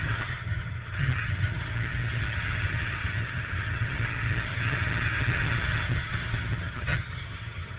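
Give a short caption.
Skis hissing and scraping over packed snow during a downhill run, with a low wind rumble on the microphone.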